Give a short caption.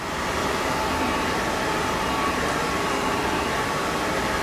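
Handheld hair dryer blowing steadily on long hair, with a faint motor whine under the rush of air.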